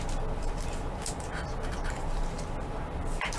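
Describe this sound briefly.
Trading cards being handled while a pack is gone through: faint ticks and rustles.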